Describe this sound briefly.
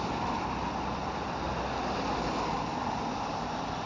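Street traffic on a wet road: a steady hiss of tyres on wet asphalt.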